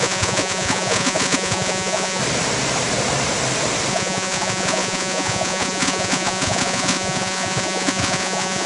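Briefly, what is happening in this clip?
Waterfall and stream water rushing steadily over rocks, an even, unbroken sound of falling water.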